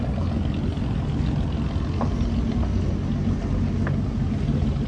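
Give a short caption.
A motor engine idling steadily, a low even rumble, with a few faint clicks over it.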